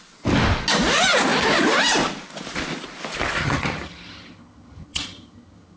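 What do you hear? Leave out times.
A zippered gear backpack being handled on a sofa: rustling and knocks.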